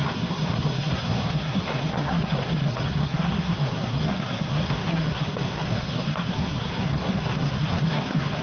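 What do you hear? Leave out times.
Pot of tteokguk (rice cake soup with egg and green onion) at a rolling boil: steady bubbling with scattered small pops over a steady low rumble.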